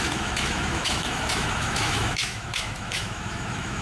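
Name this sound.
footsteps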